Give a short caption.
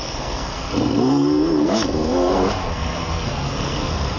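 2015 Beta 250RR two-stroke enduro motorcycle engine being ridden hard, revving up and dropping back over and over, its pitch rising and falling with each opening and closing of the throttle.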